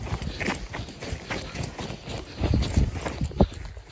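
Footsteps crunching in fresh snow over rocky ground, an uneven few steps a second with the heaviest ones near the end, over a low rumble.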